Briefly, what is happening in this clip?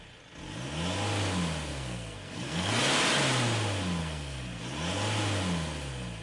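2016 Mitsubishi Outlander's 2.2-litre turbo-diesel four-cylinder heard at the exhaust.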